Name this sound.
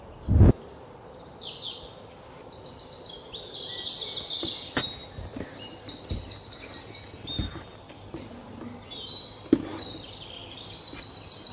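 bird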